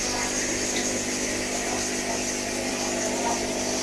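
A steady hum made of several constant tones, unchanging throughout.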